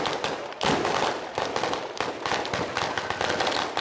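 A Bolognese-style ground firework battery going off: a dense, rapid crackle of firecracker bangs, getting louder about a second in.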